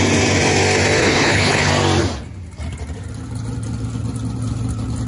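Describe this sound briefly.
Turbocharged LSX V8 in a Chevy Colorado drag truck revving hard in a burnout.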